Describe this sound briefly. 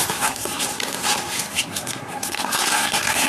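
Haleem-mix packaging torn open by hand and handled.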